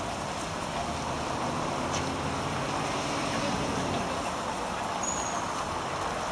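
Steady road traffic noise, with a passing vehicle's engine drone swelling and fading over the first few seconds.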